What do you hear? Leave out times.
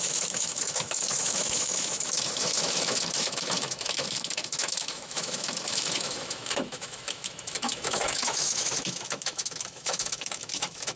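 Heavy rain pouring down.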